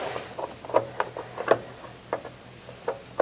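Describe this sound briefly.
Phillips screwdriver turning a screw out of a dehumidifier's metal drain pan.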